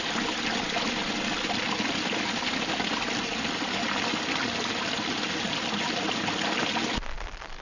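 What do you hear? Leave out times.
Steady rain pattering on an umbrella overhead.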